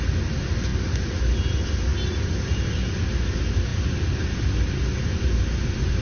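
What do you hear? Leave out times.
Steady low background rumble, like a motor or road traffic.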